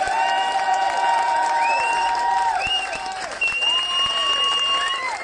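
Concert audience applauding and cheering, with several long, high held cries from different voices overlapping above the clapping.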